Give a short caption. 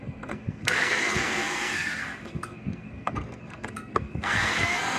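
Cordless electric screwdriver backing out Phillips screws from a circuit board.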